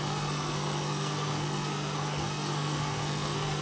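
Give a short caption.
A steady low hum with an even hiss over it.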